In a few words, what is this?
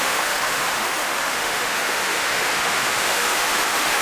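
noise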